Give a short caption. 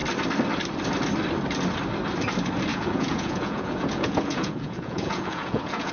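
A small rail car riding down a steep mountain track: steady running noise of wheels and drive, with scattered clicks and clacks from the rails.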